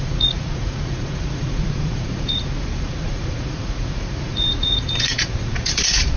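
Conair Curl Secret automatic curling iron beeping: single short high beeps about two seconds apart, then a quick run of about four beeps that signals the curl is ready to release. Near the end comes a brief loud rustle.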